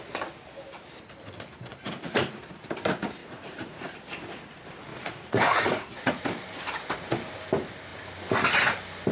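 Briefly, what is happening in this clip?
Pine plywood partitions being pressed and seated by hand into a wooden frame: scattered light clicks and knocks of wood on wood.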